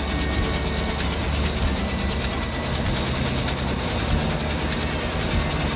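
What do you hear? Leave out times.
Truck engine and road noise heard from inside the cab while driving and pulling a loaded trailer: a steady, loud drone with a strong low rumble.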